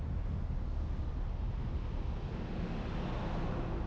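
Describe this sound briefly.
Car driving through city traffic: a steady low road-and-engine rumble.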